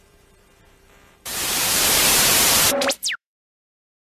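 A loud burst of white-noise static, about a second and a half long, starting abruptly after faint room tone. It ends in a quick falling whistle and then cuts to dead silence, a video-editing transition effect leading into a new section.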